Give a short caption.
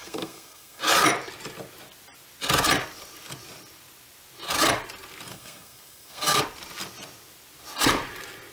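A large half-round gouge slicing into green birch, scooping out the inside of a carved wooden mug.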